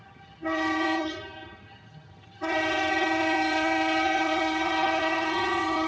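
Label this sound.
train horn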